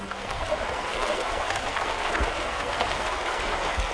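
Steady rush of flowing river water, an even hiss with no distinct events.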